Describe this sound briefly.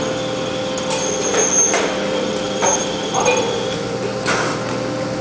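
Sheet-metal V-grooving machine running.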